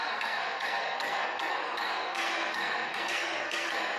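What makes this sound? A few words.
metal strikes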